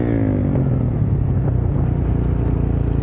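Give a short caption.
Quad ATV engine running close by, a steady low hum with a pitch that wavers up and down, most likely the Yamaha Raptor 700R's single-cylinder four-stroke idling, mixed with another quad revving while it wheelies farther off.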